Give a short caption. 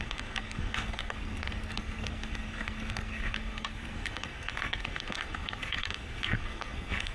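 Rain falling on a boat's deck and fittings, heard as many sharp, irregular drop clicks over a low steady hiss.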